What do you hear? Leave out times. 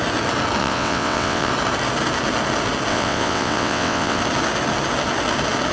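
Handheld gas torch flame hissing steadily while small steel screws are heated red hot for hardening.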